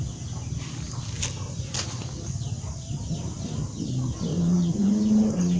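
Khmer khleng ek kite's bow hummer humming in the wind: a low buzzing drone with overtones sets in about four seconds in, its pitch stepping between two close notes. Before it, a rough low rumble.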